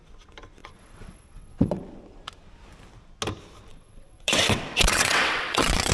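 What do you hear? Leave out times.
Light ratchet clicks as the nut under the piston-cup assembly is turned.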